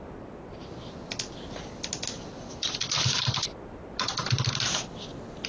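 Typing on a computer keyboard, in bursts of keystrokes. The two loudest runs come about three seconds in and about four and a half seconds in, with a short run near the end.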